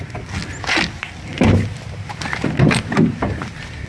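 A few short, sharp knocks or clicks, about four, spaced irregularly over low background noise.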